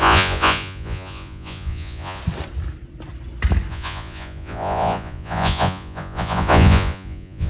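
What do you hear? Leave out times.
Scale-model Plymouth Prowler toy car being crushed under a high-heeled sandal: a series of sharp cracks, snaps and thunks as its parts break.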